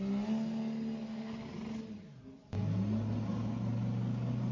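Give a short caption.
Modified pickup truck engines revving hard during burnouts, the pitch sweeping up and falling back in long revs.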